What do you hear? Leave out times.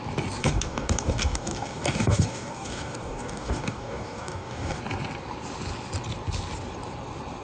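Small, sharp plastic clicks and taps from a model locomotive's plastic bogie frame as its corner claws are pried loose with a pointed tool.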